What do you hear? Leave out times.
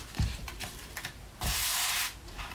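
Hands rubbing back and forth over a Chalk Couture adhesive silkscreen transfer in several scratchy bursts.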